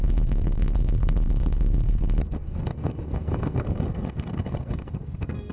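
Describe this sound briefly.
Motorcycle on the move: engine and rushing wind noise, very loud and distorted.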